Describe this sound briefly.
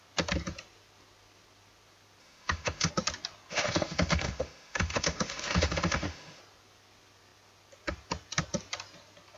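Typing on a computer keyboard.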